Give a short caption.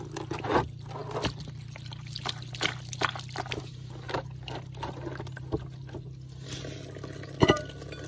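Water pouring from a bamboo spout into a basin, with repeated wet splashes and squelches as hands rub and rinse a raw cow stomach in the water.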